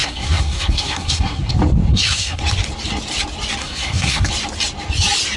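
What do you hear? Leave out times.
Wire balloon whisk beating a flour-and-water dough in a wooden bowl: rapid scraping strokes against the wood.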